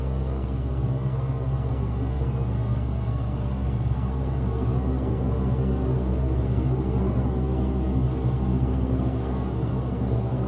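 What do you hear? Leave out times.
The four Allison T56 turboprop engines and propellers of a C-130H Hercules running while it taxis, heard from inside the cockpit as a steady low drone.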